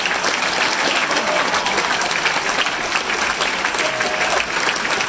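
Large audience applauding steadily: dense, even clapping from many hands.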